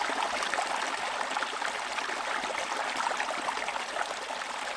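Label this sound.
creek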